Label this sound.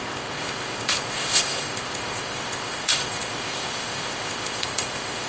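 campfire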